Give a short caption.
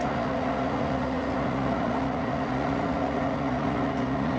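Running sound inside a JR East E235-1000 series electric train between stations.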